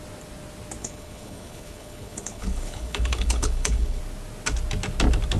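Computer keyboard typing: a quick run of keystrokes starting about halfway in, typing out a short phrase, with a low rumble under the keys.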